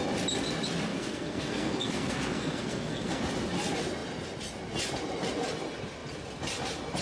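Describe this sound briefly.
A freight train of tank wagons rolling past close by.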